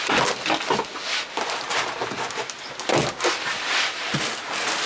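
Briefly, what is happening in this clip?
Used shoes being handled and set down on a heap of shoes: several sharp knocks as they are put down and picked up.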